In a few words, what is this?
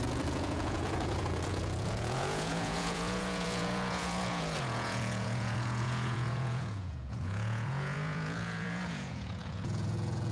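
truck engine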